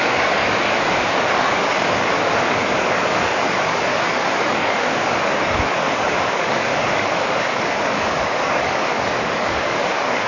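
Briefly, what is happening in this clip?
Water rushing steadily as it spills through the sluice openings and over a low concrete weir of an irrigation canal structure.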